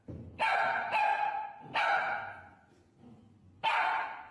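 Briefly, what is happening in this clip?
Small dog barking repeatedly.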